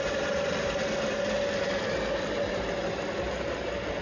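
Paragon P44R marine reduction transmission running on a test stand after an overhaul with the correct rotation-specific gear set: a steady mechanical hum with a gear whine, getting a little quieter as the speed is brought down from 1800 RPM.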